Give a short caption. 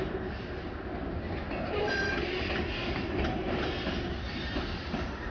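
Freight train cars (covered hoppers, boxcars and gondolas) rolling past on the rails: a steady rumble of wheels with rapid clickety-clack over the rail joints.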